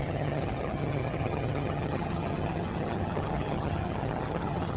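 Sydney Metro train heard from inside the carriage while it is in motion: a steady, loud running rumble from the train and its wheels on the rails.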